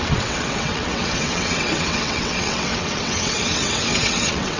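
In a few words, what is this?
RC car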